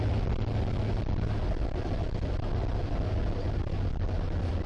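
Steady in-cab noise of a semi-truck driving at highway speed: a low engine drone with road and wind noise, unchanging throughout.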